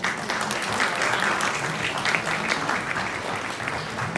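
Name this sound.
applause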